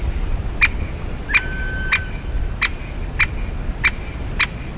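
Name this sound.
woodpecker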